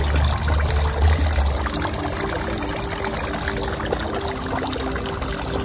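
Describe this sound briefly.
Water from a tiered garden fountain trickling and splashing steadily as thin streams fall from its spouts into the bowls and the basin pool below.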